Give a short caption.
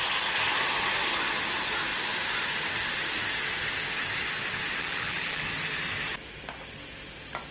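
Water poured into a kadai to make jaggery syrup.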